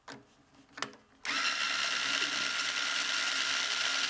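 Ernie Ball string winder turning a guitar tuner to unwind a string, with the winder and the tuner gears making a steady whir that starts about one and a half seconds in.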